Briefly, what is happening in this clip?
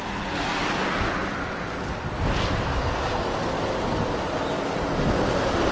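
Road traffic.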